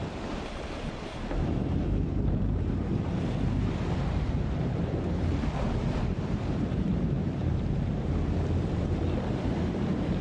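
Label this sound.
wind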